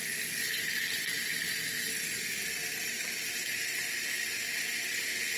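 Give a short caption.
Water running steadily from an electric instant-heating faucet into a washbasin, with a faint steady tone under the hiss.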